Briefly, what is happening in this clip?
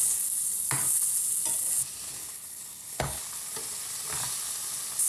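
Beef burger patties sizzling steadily in a hot non-stick frying pan, with a few sharp taps and scrapes of a spatula on the pan.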